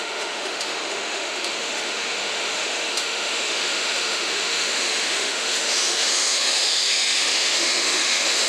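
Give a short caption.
An N700 series Shinkansen train pulling out of the station, its running noise a smooth rush that grows steadily louder as it picks up speed.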